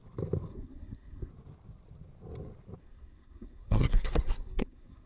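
Kayak paddle strokes in the water, a quiet low splashing. About three and a half seconds in comes a second of loud splashing and knocking that ends in one sharp click.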